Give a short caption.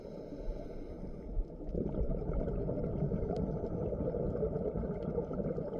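Scuba diver breathing through a regulator underwater: a short hissing inhale.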